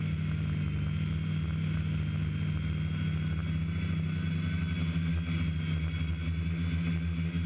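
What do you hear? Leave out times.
Multirotor drone's electric motors and propellers buzzing steadily and loudly, heard up close from its onboard camera.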